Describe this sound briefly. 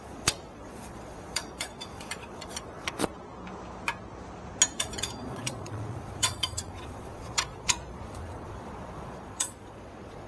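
Irregular sharp metallic clicks and taps of hand tools on metal parts as they are fitted.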